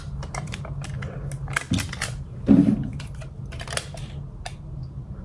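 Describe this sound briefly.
Irregular clicks and crinkles from a water container being handled as someone struggles to open it and drink from it, over a steady low hum.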